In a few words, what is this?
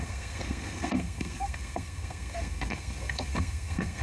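clutch pedal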